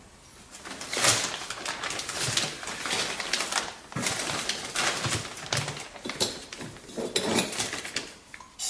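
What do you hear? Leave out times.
Handheld gas torch firing at a copper pipe joint in a loud, steady rush of flame.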